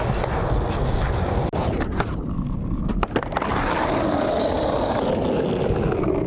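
Skateboard wheels rolling over rough concrete with a steady rumble, broken by several sharp clacks of the board between about two and three and a half seconds in.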